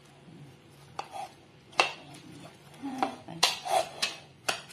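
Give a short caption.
Stainless steel wire potato masher mashing boiled cassava in a bowl: irregular clacks and knocks as the metal masher strikes the bowl, some louder than others.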